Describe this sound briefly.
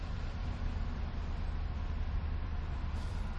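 Lexus GX 460 SUV idling steadily with a low hum.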